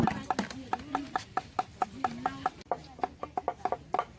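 Large knives rapidly chopping and mincing raw goat meat on thick wooden chopping blocks, about five sharp knocks a second from two people chopping at once.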